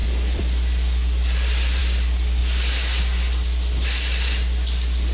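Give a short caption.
A few faint computer mouse clicks over a steady low electrical hum.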